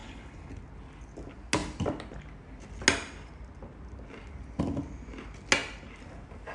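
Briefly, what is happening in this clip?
Metal spoon clinking and scraping on a ceramic plate and a clear footed dessert bowl as apple pieces are scooped up and dropped in.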